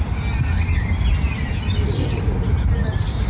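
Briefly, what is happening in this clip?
Outdoor ambience of small birds chirping over a steady low rumble.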